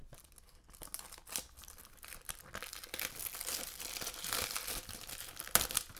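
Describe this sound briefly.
Plastic shrink wrap being torn and peeled off a Blu-ray case.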